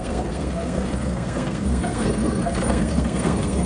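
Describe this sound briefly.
1920 Stanley steam car's two-cylinder steam engine running on compressed air from an air compressor, a steady rapid chuffing and hissing as it turns the jacked-up rear wheels. It grows slightly louder.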